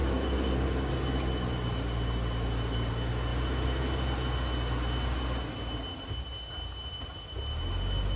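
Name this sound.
backhoe loader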